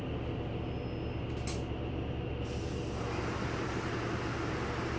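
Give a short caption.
NefAZ-5299 city bus heard from inside while it runs, its engine drone steady.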